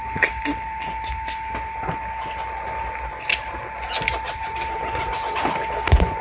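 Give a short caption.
Red squirrel cracking and chewing sunflower seeds: scattered small sharp cracks of the shells over a faint steady whine.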